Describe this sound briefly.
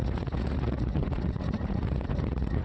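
350 small-block Chevy V8 of a trike running steadily while cruising at road speed, with wind rushing over the microphone.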